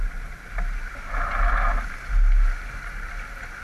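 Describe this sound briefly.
Water rushing along the hull of a J/24 sailboat under sail, with wind buffeting the microphone in an irregular low rumble.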